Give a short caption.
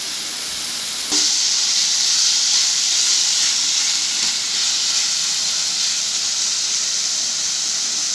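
Marinated boneless chicken pieces sizzling in plenty of hot oil as they are stir-fried, no water added.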